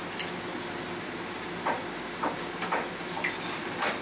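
Knife cutting cucumber on a plastic chopping board: short, sharp taps at irregular intervals, about seven of them.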